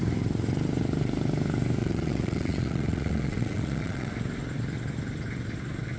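Motorcycle engine running at low speed, growing gradually quieter as the bike slows.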